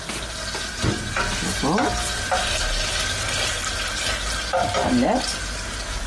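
Sugar syrup bubbling and sizzling on the gas in a stainless steel pot while a wooden spoon stirs it, with a few light clicks. Two short rising squeaks come about one and a half and five seconds in.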